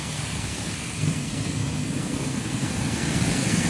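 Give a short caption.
Street traffic of cars and motorcycles passing close by, their engines running.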